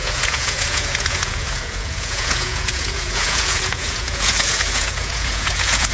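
Sugarcane being snapped off by hand in a standing cane field: the dry leaves rustle and thrash, and sharp cracks and snaps come at irregular moments throughout.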